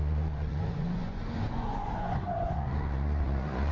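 Scania 113's turbocharged 11-litre straight-six diesel pulling under way, heard from the cab, with a whistle from the turbocharger, which has a comb fitted in its intake to make it 'sing'. The whistle rises about halfway through, wavers, then fades.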